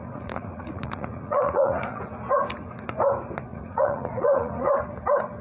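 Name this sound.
dog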